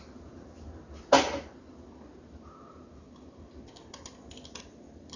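Hand handling noises at a stopped sewing machine's needle area: a brief scrape about a second in, then a quick run of light clicks near the end.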